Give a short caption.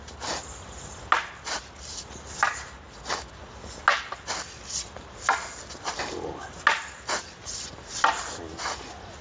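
Two long wooden staffs clacking against each other in a paired staff drill.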